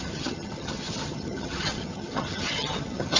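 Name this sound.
cloth wiping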